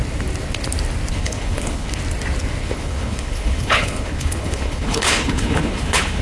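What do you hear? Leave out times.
Wood fire crackling under a large pan, with scattered sharp pops and snaps.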